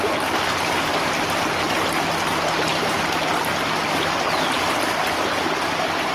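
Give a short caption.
Small stream swollen by rain, its water rushing and burbling steadily over a low drop.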